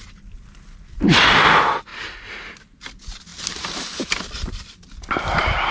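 A man's heavy sighing exhales of effort, one about a second in and a longer one near the end, over rustling and handling sounds as he pushes a wooden stake into the muddy edge of the pond.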